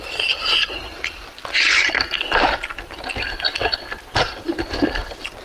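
Fingers mixing rice and pork curry on a banana leaf: the leaf rustles and crackles under the hand in short irregular bursts, loudest about one and a half to two and a half seconds in.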